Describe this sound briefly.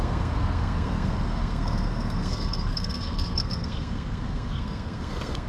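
Steady low rumble of vehicle noise.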